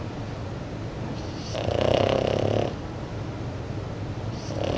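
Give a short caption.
A sleeping French bulldog puppy snoring.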